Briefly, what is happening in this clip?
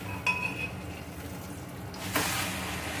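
Mutton curry cooking in a metal kadai.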